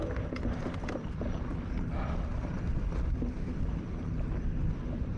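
Specialized Fuse mountain bike being ridden over a bumpy dirt trail: steady tyre and drivetrain noise with a low rumble, scattered with sharp clicks and knocks as the bike rattles over roots and bumps.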